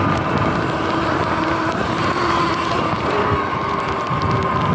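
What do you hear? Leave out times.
Sur-Ron electric dirt bike riding at speed, its motor and drive whining in several tones that rise and fall in pitch as the rider speeds up and slows. Wind buffets the microphone in gusts.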